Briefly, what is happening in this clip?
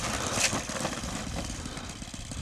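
Saito FA-62B four-stroke glow engine of a model P-51 Mustang idling on the ground after landing, a steady low putter that slowly fades.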